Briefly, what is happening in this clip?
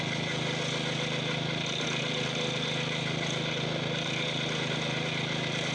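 Gravely 5640's 12 hp Kohler single-cylinder engine running steadily under load, driving a stump-grinder wheel that is chewing into a tree stump.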